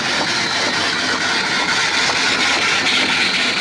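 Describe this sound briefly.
15 HP electric motor of a solar tubewell running steadily, driving the well pump through a flat belt and pulley.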